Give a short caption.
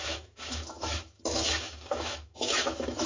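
Oiled, spiced carrot, radish and green chilli pieces being stirred in a stainless steel bowl: a wet scraping and rubbing against the steel in about four strokes, with short pauses between them.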